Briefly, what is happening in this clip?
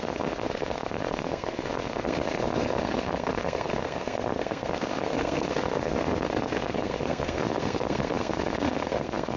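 Heavy rain pouring down steadily, a dense even rush of drops with no let-up.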